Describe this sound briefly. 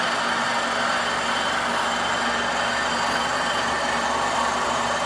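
Kearney & Trecker horizontal milling machine slab milling cast iron with an arbor-mounted helical milling cutter. The cutter grinds steadily through the cut over the hum of the machine's drive.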